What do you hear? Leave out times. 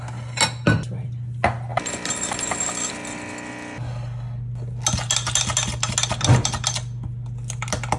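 Metal fork beating and clinking against a glass measuring cup in irregular runs of quick taps while eggs and melted chocolate are mixed, over a steady low hum.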